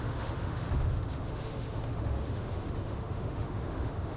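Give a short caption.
Steady low rumbling outdoor noise.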